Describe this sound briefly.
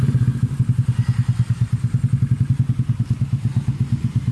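Yamaha Mio scooter's stock single-cylinder four-stroke engine running through a KOU Mahachai aftermarket exhaust.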